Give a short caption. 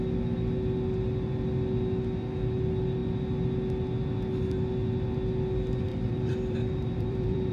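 Cabin noise of a jet airliner taxiing: a steady drone from the engines and the aircraft's systems, with one constant tone over a low hum that stays level throughout.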